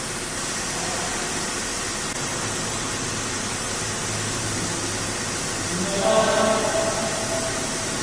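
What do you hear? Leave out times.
Steady airy hiss of background machinery or room noise.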